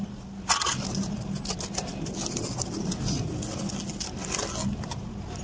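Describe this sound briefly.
Wooden screed board being worked back and forth across a freshly poured wet concrete slab, scraping along the timber formwork edges to level the surface, with a few short knocks as the board bumps the frame.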